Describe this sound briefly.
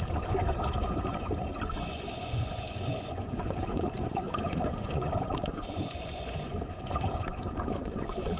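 Underwater noise picked up by a camera beneath the surface.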